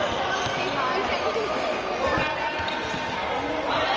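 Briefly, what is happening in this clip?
Futsal ball being kicked and bouncing on the hard court of an echoing sports hall, with players shouting to one another.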